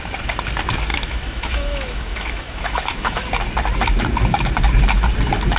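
Several horses' hooves clip-clopping on a tarmac road, a dense irregular patter of sharp clicks, over a low rumble that grows louder about four seconds in.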